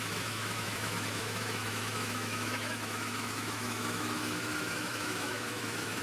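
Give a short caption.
Small gasoline engine of a rear-tine rototiller running steadily as it works dry, compacted soil.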